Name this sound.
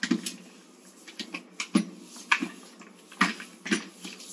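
handling noise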